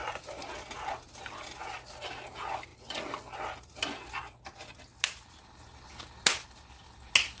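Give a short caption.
Metal spoon stirring rice and water in a nonstick saucepan, with scattered sharp clinks of the spoon against the pot.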